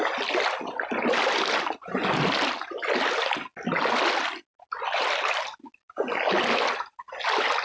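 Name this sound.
wading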